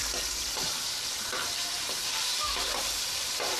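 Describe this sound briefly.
Raw chicken pieces sizzling as they fry in hot oil in a wok, while a slotted spatula stirs them, clicking and scraping against the pan a number of times.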